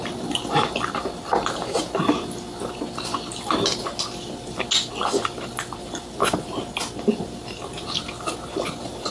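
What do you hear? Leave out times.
Close-up chewing and crunching of a meal of fried tempeh and raw greens, with irregular sharp clicks of chopsticks against bowls and plates.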